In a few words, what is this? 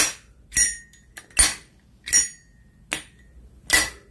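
lighter lid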